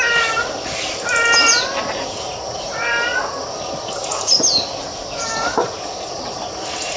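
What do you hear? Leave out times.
Birds calling.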